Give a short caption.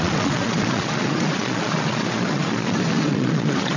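Rainwater from an overflowing roadside ditch rushing in a sheet across grass and a driveway, a steady running and splashing.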